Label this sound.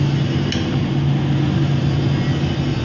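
motor hum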